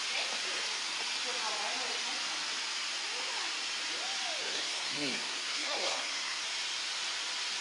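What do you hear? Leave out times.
Steady hissing background noise with scattered, indistinct voices of people talking.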